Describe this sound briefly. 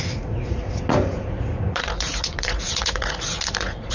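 Aerosol spray paint cans sprayed in many short hissing bursts of varying length, with a few sharp clicks in between.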